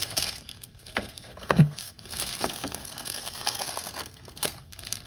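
Clear plastic packaging bag crinkling and rustling as a heat press is handled inside it, with a single soft thump about two seconds in.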